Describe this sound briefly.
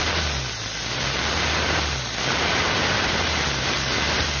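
Car engine running and being revved in repeated swells, its exhaust blowing through a metal can wired onto the tailpipe as a homemade tip, giving a loud hissing exhaust note over the low engine sound.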